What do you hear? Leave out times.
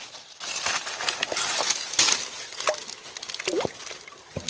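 Hands shifting stones in shallow stream water around a rock crevice: splashing, rustling and small knocks.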